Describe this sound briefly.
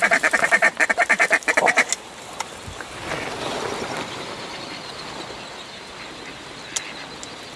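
Mallards quacking.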